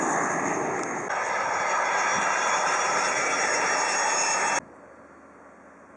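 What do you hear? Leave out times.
Military jet aircraft passing low on landing approach: a turbofan roar with a high whine that falls in pitch as a Kawasaki T-4 trainer goes by with its gear down.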